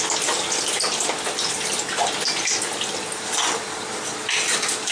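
Soy sauce poured from a bottle into a glass bowl of cubed pork, a faint trickle with scattered drips. A few light knocks sound in the second half as the pouring ends.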